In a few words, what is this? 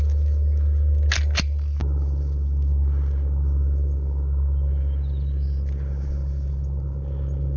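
pistol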